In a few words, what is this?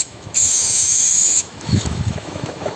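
spray paint can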